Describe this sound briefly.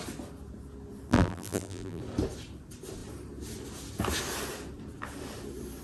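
Long cardboard soundbar box being handled and set down on a wooden floor: a few dull knocks.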